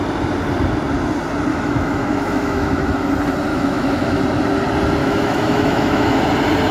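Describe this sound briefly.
Road and engine noise of a moving vehicle, a steady rumble with a drone that slowly drifts in pitch.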